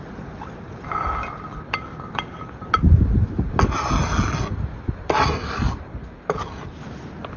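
Scraping and rubbing as pomegranate seeds, then chopped dill and cilantro, are pushed off a plate and a wooden cutting board into an enamel bowl, with a few sharp knocks. It is loudest in the middle.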